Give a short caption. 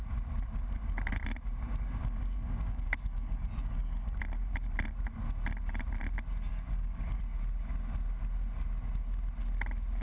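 BMW E30 rally car driving at speed, heard from inside the cabin: the engine gives a loud, steady low drone, mixed with road and tyre noise.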